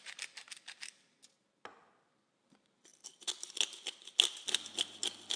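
Hand-twisted salt and pepper grinder grinding: a fast run of fine ratchet clicks, stopping about a second in and starting again after a pause of about two seconds.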